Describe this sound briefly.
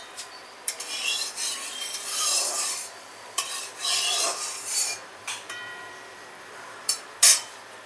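Scattered clinks and small handling noises.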